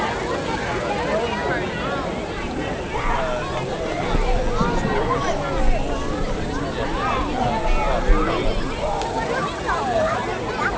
Barton Springs, Saturday Afternoon
Barton Springs Pool on a Saturday Afternoon, Field, Crowds, Leisure
24 July 2010, ~04:00